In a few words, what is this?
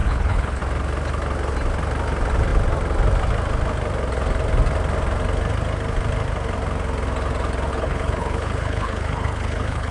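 bus engine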